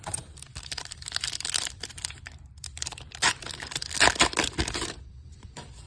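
A foil trading-card booster pack wrapper being crinkled and torn open by hand: a run of crackling rustles, loudest about three to four seconds in.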